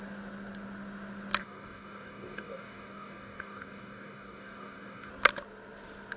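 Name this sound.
room tone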